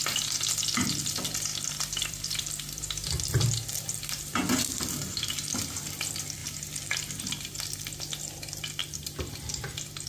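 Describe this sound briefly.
Chicken back pieces sizzling in hot oil in a stainless steel frying pan.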